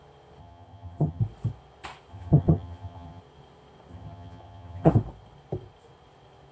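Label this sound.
thermos jug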